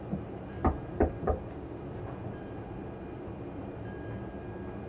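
Three sharp knocks in quick succession about half a second in, over a steady low background hum.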